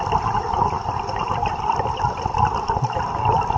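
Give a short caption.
Underwater sound of a scuba diver breathing through a regulator.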